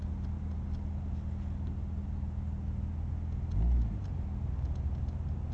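Engines of a Jeep Cherokee and a Land Rover Discovery 2 running steadily under load as the two pull against each other on a tow strap. About three and a half seconds in there is one brief, louder surge.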